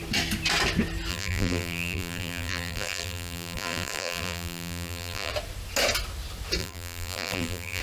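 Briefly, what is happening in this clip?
Staple gun driving staples through a plastic membrane into timber framing.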